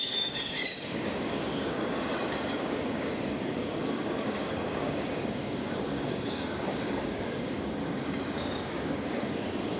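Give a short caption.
Double-stack intermodal freight train rolling through a grade crossing: a steady rumble and clatter of wheels on the rails.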